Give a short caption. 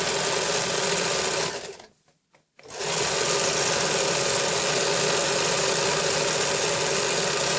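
Usha Janome Excella DLX electric sewing machine running an overlock stitch along a fabric edge.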